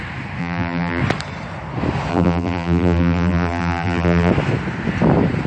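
Outdoor roadside noise: wind buffeting the phone microphone in irregular gusts over a low steady hum of traffic, with a single faint click about a second in.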